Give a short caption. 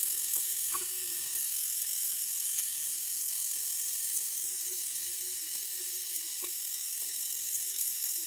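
Gas welding torch flame hissing steadily against aluminium engine casing as filler rod is melted into the joint, with scattered sharp crackles.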